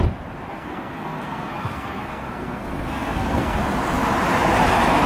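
A car door shuts with a single thump, then the rush of a car on the road grows steadily louder.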